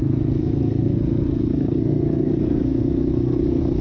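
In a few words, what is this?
ATV engine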